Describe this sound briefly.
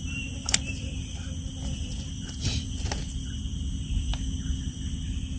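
Outdoor insect chorus, a steady high-pitched chirring, over a low steady rumble.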